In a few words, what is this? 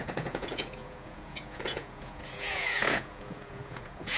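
drill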